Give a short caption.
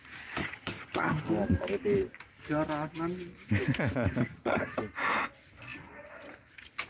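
Split bamboo slats knocking and clacking against each other as a slat is worked through a woven bamboo panel.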